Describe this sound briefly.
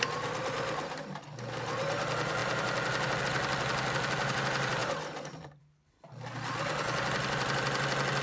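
Electric sewing machine stitching a seam through two layers of flannel in four steady runs with brief stops between them.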